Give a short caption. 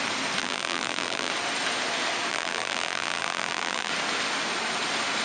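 Model train running along its track, picked up by a camera riding on it.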